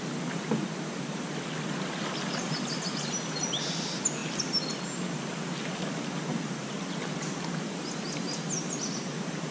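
Outdoor river ambience: a steady low background rush with two spells of small birds chirping, the first about two and a half seconds in and the second near the end.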